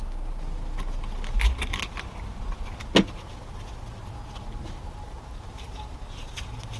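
Handling noises of a front CV axle being worked by hand: the rubber boot sliding and flexing on the shaft, with scattered light clicks and one sharp click about three seconds in.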